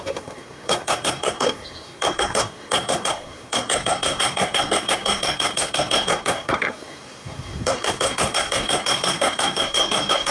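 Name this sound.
blacksmith hammer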